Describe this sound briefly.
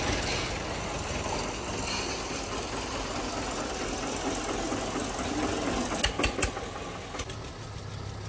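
Diesel tractor engines running with a steady deep drone.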